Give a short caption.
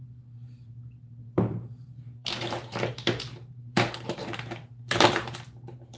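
Handling noises as a perfume bottle is examined at a desk.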